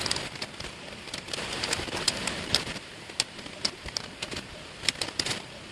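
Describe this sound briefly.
Thin plywood jigsaw puzzle pieces clicking and sliding against each other and the tabletop as hands sort and push them about.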